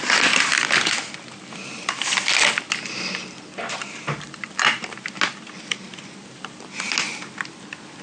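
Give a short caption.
Plastic packaging and bubble wrap crinkling in irregular bursts as parts are handled, with a few sharp clicks.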